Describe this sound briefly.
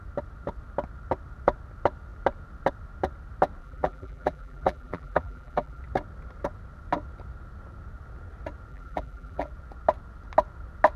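Axe hewing a split wooden board.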